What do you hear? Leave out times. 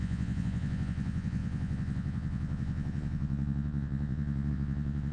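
Ducati Hypermotard 950 SP's 937 cc L-twin engine idling steadily through its exhaust, an even, rapid low pulse with no revving.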